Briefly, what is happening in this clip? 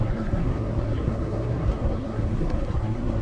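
Inside a heavy lorry's cab on the move.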